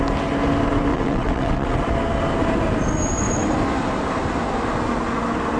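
Benelli 600i inline-four motorcycle being ridden at road speed: a steady rush of wind on the helmet-mounted microphone over the engine's drone. The noise cuts off suddenly near the end.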